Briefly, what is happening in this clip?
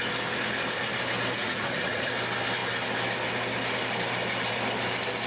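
Wood lathe running steadily while a spindle gouge cuts into the spinning cherry-and-maple spindle, working it down to a point to part it off.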